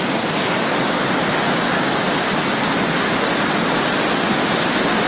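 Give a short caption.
Swollen mountain river running in spate through whitewater rapids: a steady, unbroken rush of water.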